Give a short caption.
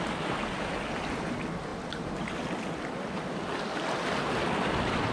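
Sea waves washing and foaming against shoreline rocks, swelling and easing in surges, with wind rumbling on the microphone.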